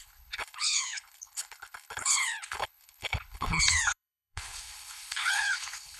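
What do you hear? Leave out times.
Very young kitten mewing.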